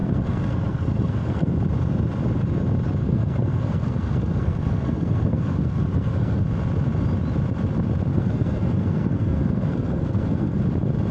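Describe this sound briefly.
Steady wind buffeting the phone microphone, mixed with the running and road noise of a vehicle moving along a paved road.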